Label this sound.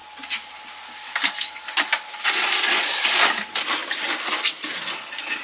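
firewood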